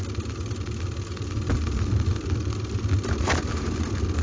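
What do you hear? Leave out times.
Wind buffeting the microphone of a camera riding on a moving bicycle.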